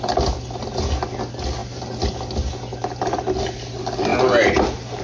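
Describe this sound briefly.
Fresh cranberries being tossed by hand in flour in a mixing bowl.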